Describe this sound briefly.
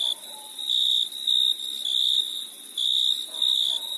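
Crickets chirping.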